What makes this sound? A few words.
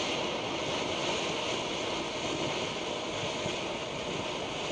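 firework fountain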